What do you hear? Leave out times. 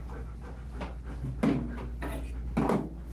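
German Shepherd panting steadily, broken by a few short sharp knocks.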